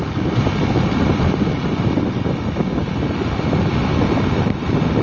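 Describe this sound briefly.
Steady rumble of a vehicle driving along a road at an even speed, with wind rushing over the microphone.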